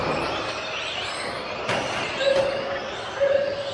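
Several Tamiya TT01E electric radio-controlled cars running on an indoor carpet track, their motors and gears whining up and down in pitch as they accelerate and slow for the corners. A sharp knock comes about two seconds in, and two short steady beeps sound in the second half.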